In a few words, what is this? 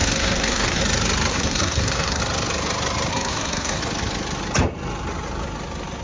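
diesel engine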